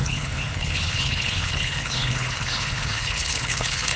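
A steady low drone like a motor running, over a faint sizzle of sliced onions and green chillies frying in oil in an aluminium kadhai.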